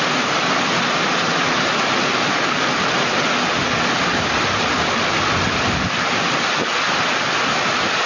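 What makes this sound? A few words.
stream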